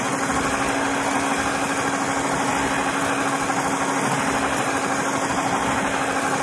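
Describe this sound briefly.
Electric hand mixer running steadily, its wire beaters whipping egg whites and sugar in a glass bowl.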